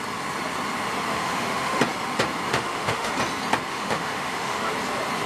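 Long döner knife shaving beef off a vertical spit, with a quick run of about seven sharp knife knocks and clicks a couple of seconds in, over a steady background hiss.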